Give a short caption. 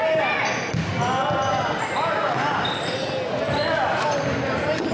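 A basketball bouncing on a hardwood gym floor, with many voices of players and spectators talking and calling out over each other in a large echoing gym.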